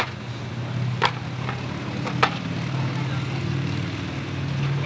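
A vehicle engine idling with a steady low hum. Three short, sharp knocks come about a second apart in the first half.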